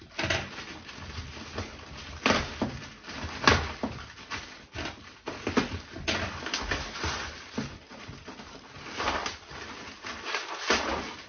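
Plastic mailer bag being cut open with a small cutter and pulled apart, with irregular crinkling and rustling strokes. Near the end a dog gives a short, high whine that bends up and then down, the loudest sound here.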